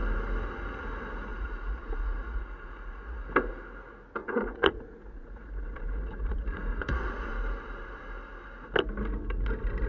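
Bicycle riding with a handlebar-mounted camera: steady wind and rolling noise, broken by a few sharp knocks and rattles, and a quick run of ticks near the end.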